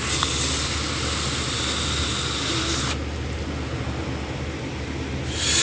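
A draw of about three seconds on a Kayfun rebuildable tank atomizer fired by an Eleaf iStick TC200W in temperature-control mode at 430°F: a steady hiss of air drawn through the atomizer over the firing coil. A shorter, louder hiss of exhaled vapour follows near the end.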